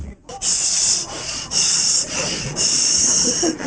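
Handling noise on a phone's microphone: a thump as it is grabbed, then hissing rubs against the mic that come and go about once a second.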